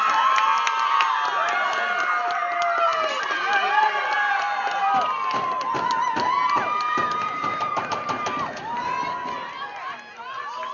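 A crowd cheering and screaming with high-pitched voices and hand clapping for a goal just scored in a soccer game. The noise dies down over the last couple of seconds.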